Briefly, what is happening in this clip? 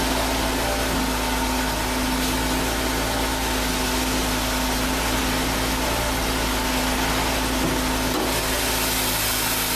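A car engine idling with a steady hum, broken by a few sharp clacks while the hood is released and raised.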